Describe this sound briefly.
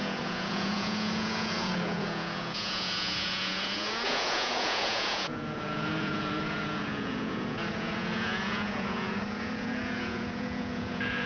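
Snowmobile engine running as it travels over the ice, its pitch rising and falling with the throttle.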